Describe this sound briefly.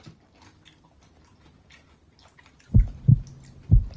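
A person eating pasta, chewing with small wet clicks of the mouth and fork.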